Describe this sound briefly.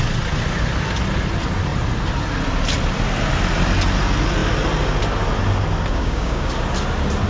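Street traffic.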